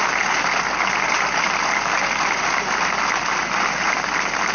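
Crowd applauding: dense, steady clapping from many people.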